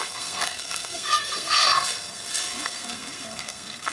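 Food frying faintly in a pan as a spatula lifts it out onto a plate. Two short, louder noises come a little under two seconds in.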